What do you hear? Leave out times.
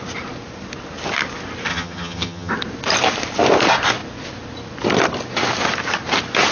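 Screwdriver prying and scraping at the plastic case of a laptop AC power adapter: irregular clicks, scrapes and creaks of plastic as the tightly held case is worked at.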